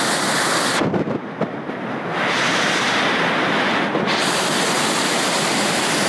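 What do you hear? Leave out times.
River water rushing over rocks in whitewater rapids below a waterfall: a steady, full rushing noise.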